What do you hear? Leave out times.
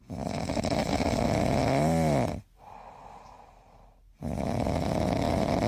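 Italian greyhound snoring in its sleep.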